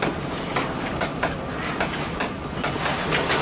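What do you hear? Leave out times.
Chalk writing on a blackboard: a run of irregular taps and short scratches as the chalk strikes and drags across the board.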